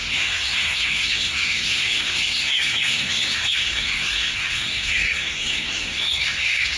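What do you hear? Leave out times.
Dense, continuous chirping of many small birds, with a few louder chirps standing out now and then.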